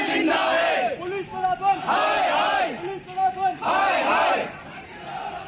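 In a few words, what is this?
crowd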